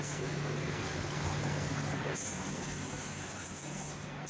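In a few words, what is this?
spray gun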